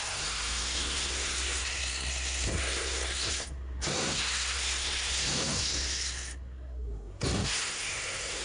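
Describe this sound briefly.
Diesel engine of a 1994 Atlas Copco XAS65 towable air compressor running at a steady speed.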